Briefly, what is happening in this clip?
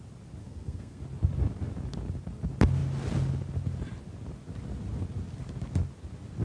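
Rumbling, crackling noise on the microphone feed, like a microphone being handled or rubbed, with several sharp knocks.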